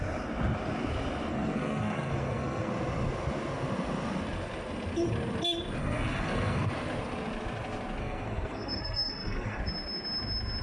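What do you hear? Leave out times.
Mercedes-Benz refuse truck's diesel engine running as it drives slowly up and past.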